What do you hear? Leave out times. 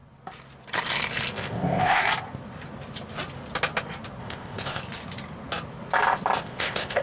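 Hands handling packaging and game pieces on a table: irregular crinkling and clicking.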